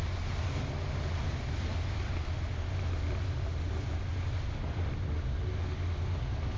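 Steady low rumble of a vehicle driving on a dirt road, heard from inside the cabin.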